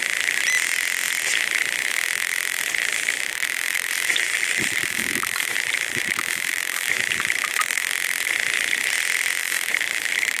hydrophone recording in Mooste lake #2: Estonia
18 May 2009